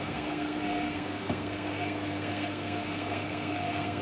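Steady low kitchen background hum with a faint even hiss and two faint steady tones, like an appliance or fan running; no sharp events.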